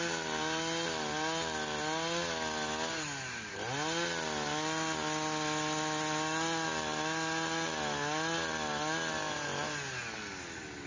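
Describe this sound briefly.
Petrol chainsaw at full throttle cutting through a log.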